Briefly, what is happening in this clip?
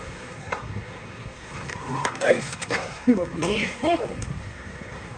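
Outdoor ambience with a steady low rumble of movement and wind on the microphone.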